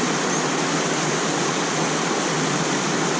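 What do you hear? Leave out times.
Small mountain-type stream running over stones, a steady rush of water.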